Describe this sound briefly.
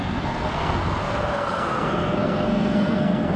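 Racing kart engine running continuously, its pitch falling and rising slowly as the kart slows and speeds up through corners.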